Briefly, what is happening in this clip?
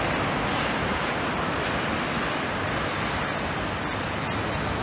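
Jet airliner noise, a steady rushing roar that slowly fades as the plane flies away.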